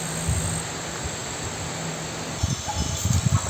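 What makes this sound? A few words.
sheep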